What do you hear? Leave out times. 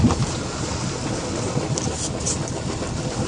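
Wind buffeting the microphone over a steady low rumble, with the rustle of a nylon gill net being hauled into a boat by hand and two short knocks early on.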